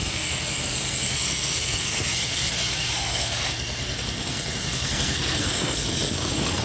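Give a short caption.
Large vertical band saw running and cutting through thick tree trunks and stumps: a steady high whine under loud sawing noise that swells and eases as each piece is pushed through the blade, with brief lulls between cuts.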